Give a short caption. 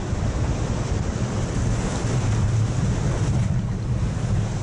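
Whitewater rapids rushing and churning around an inflatable raft, a steady loud wash of water noise with a low rumble on the raft-mounted camera's microphone.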